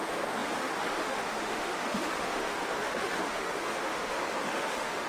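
Shallow river riffle: water running steadily over rocks.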